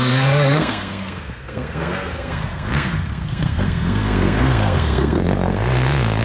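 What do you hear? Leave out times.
Off-road dirt bike engines running and revving with the throttle opening and closing.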